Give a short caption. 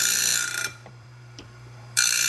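Homemade automated bandsaw blade sharpener running. Its electric grinder hums steadily.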